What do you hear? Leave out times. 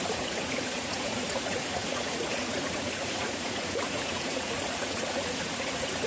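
Mountain valley stream running steadily over rocks, a continuous even rush of water.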